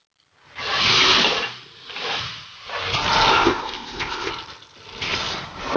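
Dark soy sauce bubbling and sizzling in a frying pan as it reduces, heard in several short bursts, with two sharp knocks near the end.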